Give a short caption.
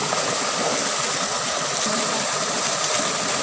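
Shallow stream running over rocks.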